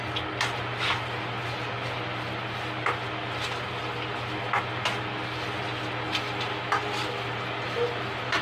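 A spoon stirring a wet grated cassava mixture in a stainless steel bowl, with about ten irregular sharp clinks of the spoon against the metal bowl over a steady low hum.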